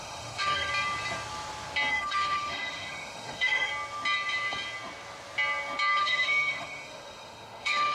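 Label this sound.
locomotive bell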